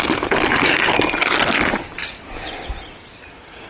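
Handling and rummaging in a bag of collected rocks: the bag rustling and stones clicking against each other, dense at first, then dying away after about two seconds.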